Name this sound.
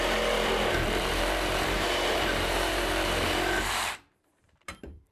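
hammer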